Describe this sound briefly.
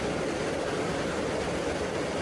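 Hot-spring water pouring into a bath, a steady rushing splash.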